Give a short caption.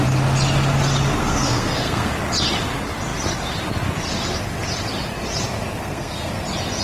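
Small birds chirping busily over a steady wash of outdoor background noise.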